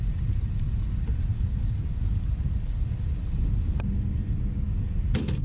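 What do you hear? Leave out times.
Wind buffeting an action-camera microphone, a loud low rumble that rises and falls.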